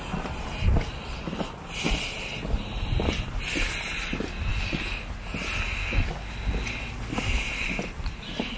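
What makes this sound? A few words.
footsteps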